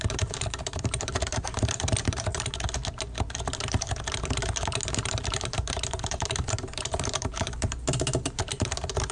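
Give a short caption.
Continuous typing on a Leopold FC660C keyboard with Topre switches: a dense, steady stream of keystrokes, pausing briefly a couple of times.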